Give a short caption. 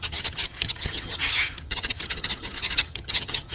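Pen writing on paper: quick scratching strokes that run on almost continuously, broken by a few short pauses.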